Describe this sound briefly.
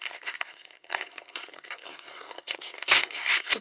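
Heavily taped paper wrapping crinkling and tearing as it is ripped open by hand in irregular crackles.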